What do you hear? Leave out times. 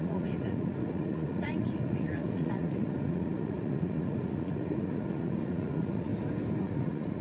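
Steady cabin noise inside an Airbus A220-300 in flight: the constant drone of its Pratt & Whitney PW1500G geared turbofan engines and airflow, heard from a window seat over the wing.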